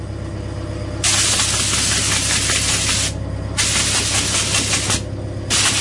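Compressed-air blow gun hissing in blasts as it blows packed soil dust out of a tractor's clogged air filter element. After a pause of about a second and a half, come three blasts of one to two seconds each, with short breaks between. A steady low hum runs beneath.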